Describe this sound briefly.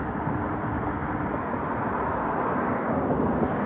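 Road traffic passing.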